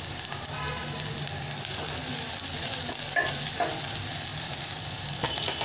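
Chopped onions, garlic and green chillies sizzling as they sauté in hot oil in a stainless-steel pot, with a metal ladle stirring and scraping against the pot; a few sharp clinks come from about three seconds in.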